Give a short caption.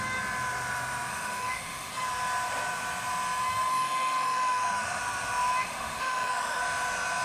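Homemade electric drive on a Hill PCP high-pressure hand pump running: twin 12-volt DC motors turn a chain-and-sprocket crank that works the pump handle up and down.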